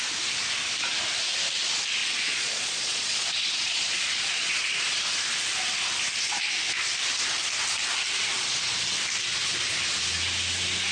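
Water raining down indoors from a leak overhead, a steady patter of drops splashing onto a flooded floor. A faint low hum joins in about ten seconds in.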